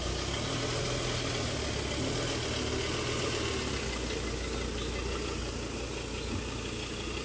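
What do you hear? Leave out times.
Ford Endeavour SUV's diesel engine running steadily as the vehicle crawls slowly through tall grass on an off-road trail.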